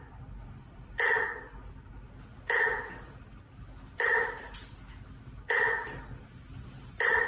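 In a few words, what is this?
metronome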